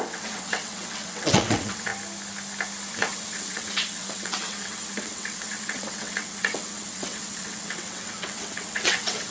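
Overcharged alkaline D-cell batteries crackling and popping irregularly as they heat and vent, over a steady hum. The loudest crackles come around one and a half seconds in and near the end.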